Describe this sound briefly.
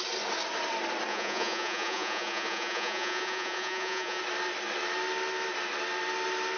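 Water-cooled two-stroke engine of a 2006 Peugeot Speedfight scooter, just started on the button and running steadily, a loud racket. The owner diagnoses worn engine bearings.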